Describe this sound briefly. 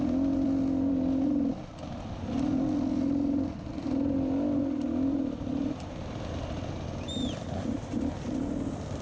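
Enduro dirt bike engine under way.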